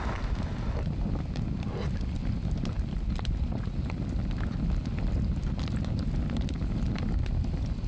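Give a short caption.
Wood campfire crackling with scattered sharp pops over a steady low rumble, while a wooden spoon stirs curry and rice in a metal pot.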